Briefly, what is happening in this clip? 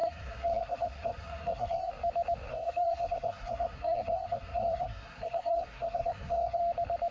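Morse code (CW) on an amateur HF transceiver's speaker: a station calling CQ, heard as a keyed, steady-pitched tone over band hiss.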